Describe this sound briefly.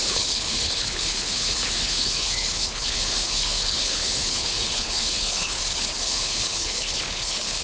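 Country-chicken curry with coconut milk just added, sizzling and bubbling in a clay pot: a steady hiss.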